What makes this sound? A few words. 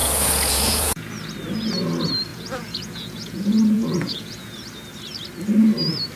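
lion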